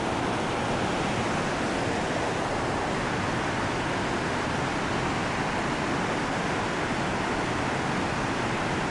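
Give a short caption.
Water pouring over a low dam spillway: a steady rush of falling water.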